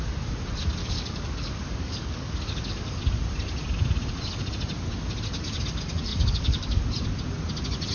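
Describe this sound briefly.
Small birds chirping over and over, short high notes, above a steady low rumble.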